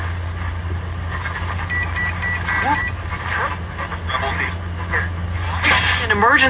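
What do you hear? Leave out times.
Zenith 7S529 tube radio's speaker playing a weak AM broadcast station, voices faint under a steady low hum, while the set is tuned to 1400 kc for alignment.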